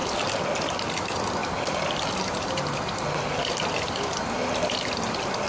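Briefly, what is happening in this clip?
Water from a small pump spurting out of four little tubes and splashing and trickling steadily into a plastic-lined reservoir, with many small splashes.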